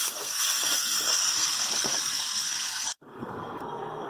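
Chopped onions, tomatoes, green chillies and lentils sizzling in hot oil in a pan while a steel spatula stirs them. The sizzle cuts off suddenly about three seconds in, and a duller steady noise follows.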